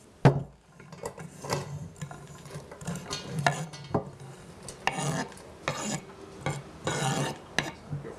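Sliced red cabbage sliding off a wooden cutting board into an empty stainless steel pot: a sharp knock about half a second in, then irregular clatter and rustling of the slices against the metal, and a metal utensil scraping in the pot near the end.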